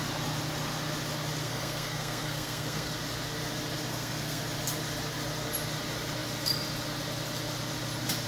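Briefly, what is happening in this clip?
Lincoln 1132 conveyor pizza oven running: a steady low hum from its blower fans and conveyor motor, with a few faint ticks.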